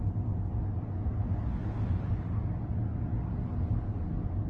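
Car driving along: a steady low rumble of road and engine noise, with a brief rising and falling whoosh about two seconds in.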